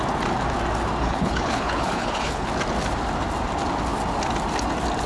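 Steady city street noise from road traffic, with a few faint ticks.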